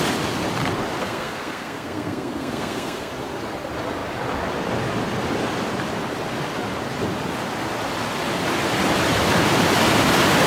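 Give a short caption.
Sea surf breaking on a rocky, pebbly shore, the rush of water swelling and falling back several times as waves come in.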